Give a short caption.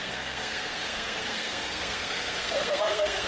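Jeep Wrangler JL engine running at crawling speed as the Jeep climbs up through a rock trough, growing steadily louder as it comes closer.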